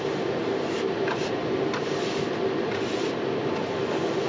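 Push broom bristles scraping across a concrete floor in scratchy swishes about once a second, over a steady hum with a held tone.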